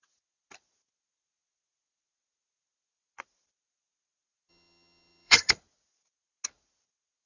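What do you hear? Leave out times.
Tarot cards handled and set down on a table.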